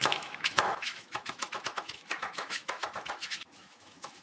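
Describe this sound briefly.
Kitchen knife chopping roasted peanuts on a plastic cutting board.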